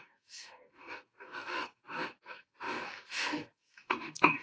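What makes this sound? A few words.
carving chisel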